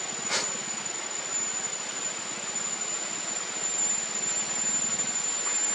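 Steady high-pitched insect drone over an even hiss of forest noise, with one short, sharp squeak about half a second in.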